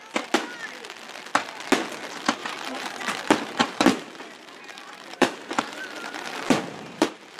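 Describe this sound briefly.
Aerial fireworks shells bursting in sharp bangs at irregular intervals, more than a dozen of them, some in quick pairs.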